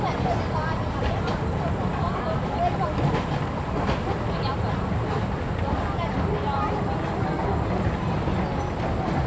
Bitan, Xindian Dist., New Taipei City - At the lake
Many tourists stepping on the boat on the lake
Zoom H2n MS+ XY
1 August 2015, ~16:00